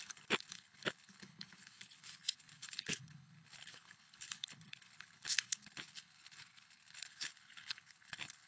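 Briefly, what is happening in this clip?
A square of origami paper being folded and creased by hand: irregular crinkling, rustling and sharp crackles as the paper layers are bent and pressed flat.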